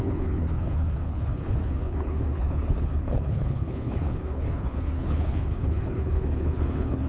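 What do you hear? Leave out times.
Honda Zoomer-X scooter's single-cylinder engine running under way through traffic, with a steady haze of road and wind noise.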